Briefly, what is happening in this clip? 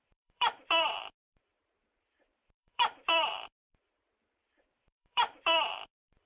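Tokay gecko calling its two-note "to-kay".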